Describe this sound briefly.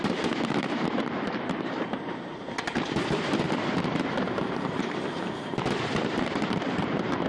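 Aerial fireworks display: a dense, continuous barrage of bangs and crackling from bursting shells and comets. It eases briefly a few times.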